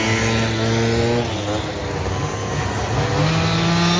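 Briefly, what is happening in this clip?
Small single-speed moped engines, modified for the rally, revving as riders pass one after another. Their pitch rises and falls several times.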